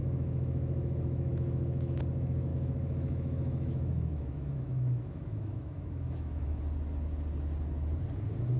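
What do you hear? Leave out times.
Diesel engine of an Irish Rail 29000 class railcar heard from inside the carriage.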